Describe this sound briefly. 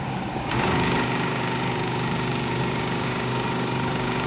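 Automatic tape binding machine running as it binds the edge of a quilted panel: a steady mechanical hum from its sewing head and drive motors.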